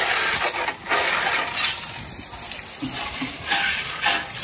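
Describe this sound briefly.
Water jet hissing and splashing from a homemade electric pressure washer's spray gun, rising and falling unevenly.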